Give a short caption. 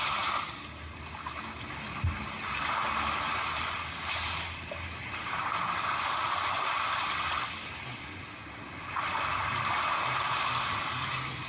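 Ocean surf.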